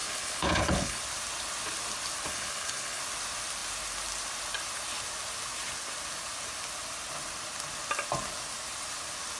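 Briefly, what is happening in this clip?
Chopped red onion and garlic sizzling in oil in a pan while being stirred.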